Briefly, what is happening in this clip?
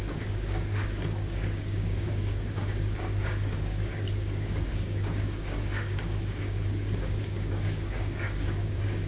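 Dishwasher running mid-cycle: a steady low hum with faint, irregular ticks scattered through it.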